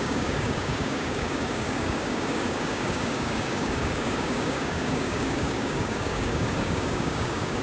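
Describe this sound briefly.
Mountain river rushing over boulders and rapids: a steady, even sound of white water.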